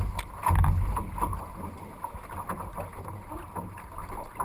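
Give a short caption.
Wind buffeting the camera microphone in uneven gusts, with choppy waves splashing and knocking against a canoe's hull as it is paddled through rough water.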